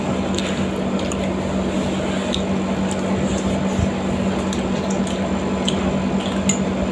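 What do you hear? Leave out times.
Close-up eating sounds: wet, squishy chewing of steamed chicken momos and spicy noodles.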